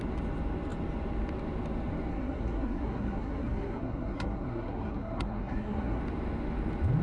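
Cabin noise inside a Boeing 737-700 taxiing after landing: the steady rumble of its CFM56 engines at idle, with a thin steady whine over it and a few faint clicks. About six and a half seconds in, a brief low sound rises in pitch.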